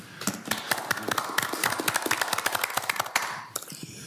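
A small group of people applauding, a quick patter of separate claps that dies away near the end.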